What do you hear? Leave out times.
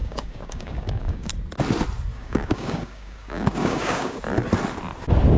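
Irregular sharp clicks and crunches of snowboard gear and boots on hard-packed snow.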